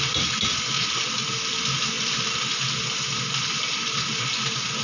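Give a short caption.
Pot of chicken soup at a rolling boil: a steady bubbling hiss with a faint steady hum underneath.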